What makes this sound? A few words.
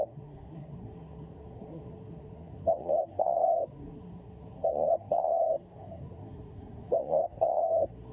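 spotted dove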